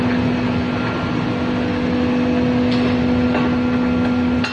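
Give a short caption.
Automatic olive-oil filling and capping machine running.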